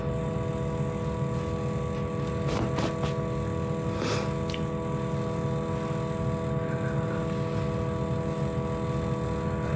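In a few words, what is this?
room tone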